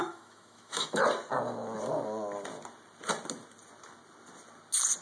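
Small shih tzu–poodle mix puppy vocalizing: short yips, then a wavering, warbling whine about a second long. A short sharp noise near the end.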